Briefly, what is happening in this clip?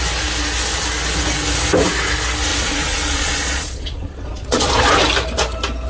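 Kitchen faucet running into a stainless steel sink while raw chicken pieces are rinsed under it by hand, with two sharp knocks along the way.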